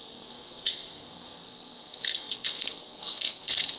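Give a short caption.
Small plastic toy figurines being moved by hand and set down on a wooden surface, giving irregular light clicks and taps, a dozen or so scattered through the stretch.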